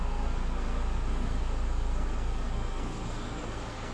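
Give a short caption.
Brand new 5-ton Trane XR13 central air conditioner condensing unit running just after startup: a steady compressor hum under the rushing air of its condenser fan.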